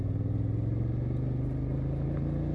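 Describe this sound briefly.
Honda XL750 Transalp's 755 cc parallel-twin engine pulling on the move, its pitch climbing and dropping back several times as the throttle is opened and eased, steadier in between.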